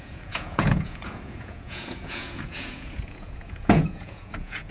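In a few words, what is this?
car door handle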